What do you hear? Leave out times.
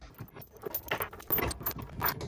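Angle grinder cutting through a steel chain link clamped in a vise.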